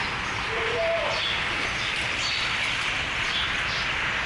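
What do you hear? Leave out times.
Outdoor ambience of a rain-flooded street: a steady hiss with scattered light ticks and an occasional short chirp.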